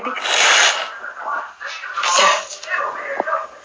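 A woman crying: two short, breathy, hissing sobs, about half a second and two and a half seconds in, with faint broken voice sounds between them.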